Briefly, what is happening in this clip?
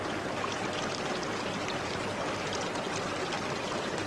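Aquarium air stones bubbling steadily: a constant watery hiss, dotted with fine popping.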